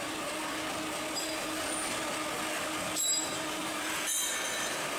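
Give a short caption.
Workshop machinery running with a steady pitched drone, broken by irregular sharp metallic clanks of steel parts being handled and drilled.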